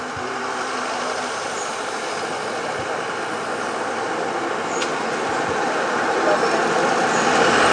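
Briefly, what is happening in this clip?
A road vehicle's engine and road noise growing steadily louder as it comes close.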